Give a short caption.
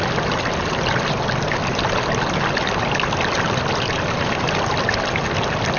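Aquarium water trickling and splashing steadily, with fine crackles throughout.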